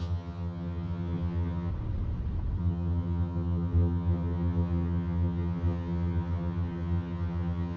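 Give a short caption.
Car driving, recorded by a dashcam inside the cabin: a steady low rumble of tyres on the road and engine, with a faint steady high tone.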